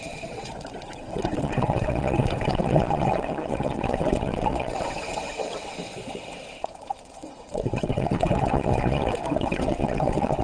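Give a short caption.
Scuba diver breathing through a regulator, heard through an underwater camera housing: a short hiss on each inhale.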